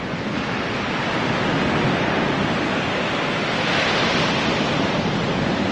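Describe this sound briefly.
North Sea waves breaking and washing up a beach.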